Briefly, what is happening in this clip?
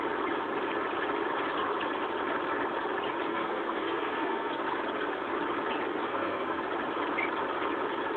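Steady hum of aquarium equipment running, with a faint watery wash.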